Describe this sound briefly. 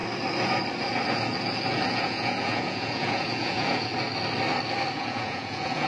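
Datyso 400B automatic-feed burr-free cutting machine running, its motor-driven circular blade giving a steady whine over constant mechanical noise.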